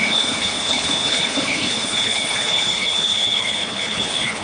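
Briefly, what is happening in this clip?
Double-stack container train's well cars rolling past with a steady rumble of steel wheels on rail.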